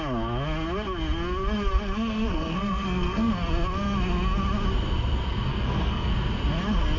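Motocross bike engine heard from on the bike, revving up and down rapidly over the first few seconds, then running at a steadier pitch, with a low rumble underneath.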